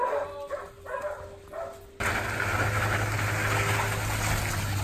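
Dogs barking in short repeated calls, then a little over two seconds in a sudden switch to the steady running of a Ram ProMaster 3500 van's engine with a low hum.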